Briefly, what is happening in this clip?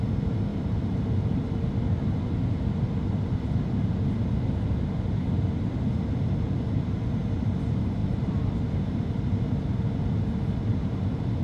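Steady cabin noise inside a Boeing 737-800 on descent: airflow over the fuselage and the hum of its CFM56-7B turbofans, with a steady mid-pitched tone over a deep rumble.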